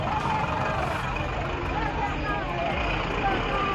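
The engine of a bus-sized police van running, with several people talking at once around it.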